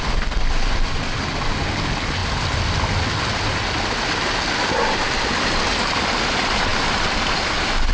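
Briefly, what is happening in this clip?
Wind on the microphone outdoors: a steady rushing hiss.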